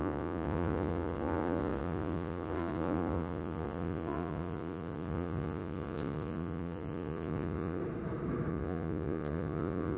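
Seoul Subway Line 5 train running through a tunnel, heard from inside the car: a steady rumble of wheels on rail, with a few faint high ticks in the second half.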